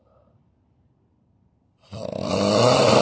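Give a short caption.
A man snoring heavily in his sleep with his mouth open.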